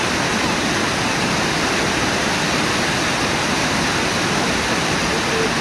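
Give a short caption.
Brooks Falls, a low river waterfall, and the rapids below it rushing steadily, with no let-up.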